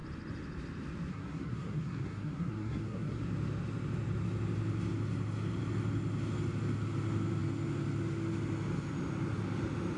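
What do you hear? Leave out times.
Two Tasrail TR class diesel-electric locomotives pass close by with a steady low engine drone.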